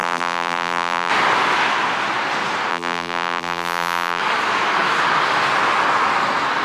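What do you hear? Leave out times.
Avro RJ100 regional jet's four Honeywell LF507 turbofans running at low ground power as the aircraft taxis, a steady jet rush that swells and fades slowly.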